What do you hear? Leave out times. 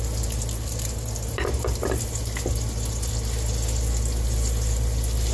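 Steady hiss of stovetop cooking: pretzel bites boiling in a baking soda bath, with bacon frying alongside.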